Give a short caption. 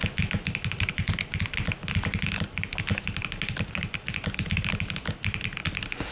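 Steady fast typing on an OwLab Voice65 mechanical keyboard with lubed and filmed Alpaca linear switches, a polycarbonate plate, Poron foams and PBT Cherry-profile keycaps, the board resting on a bare desk without a mousepad. A dense run of keystrokes broken by a few short pauses.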